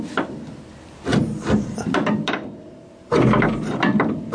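Steel jack handle levering and scraping against a car's front coil spring inside the spring tower: a string of metallic clicks and scrapes, a short pause just past the middle, then a louder run of clanking knocks.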